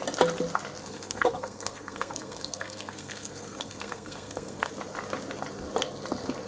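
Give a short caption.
Crumb-coated paneer pieces deep-frying in hot oil in a wok: a steady sizzle with dense crackling, the paneer fried crisp.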